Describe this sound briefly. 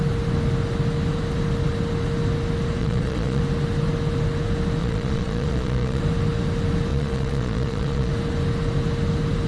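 Jet airliner cabin noise in flight: the steady rush and drone of the engines and airflow, with a steady whine held at one pitch.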